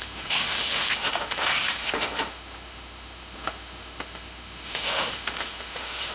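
Sheets of paper rustling and crackling as a stack of papers is leafed through, in two spells: a longer one at first and a shorter one about four and a half seconds in, with only a few light ticks between.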